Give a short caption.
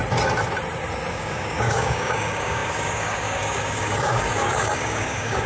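Komatsu hydraulic crawler excavator's diesel engine running steadily under load, with repeated sharp knocks and cracks as the bucket digs into soil and roots.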